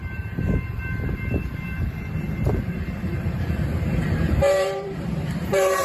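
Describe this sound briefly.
Metrolink F125 locomotive's horn sounding for the grade crossing as the train approaches.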